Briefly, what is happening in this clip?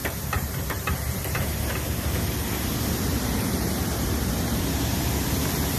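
Steady rushing noise outdoors on a rooftop next to a cooling tower.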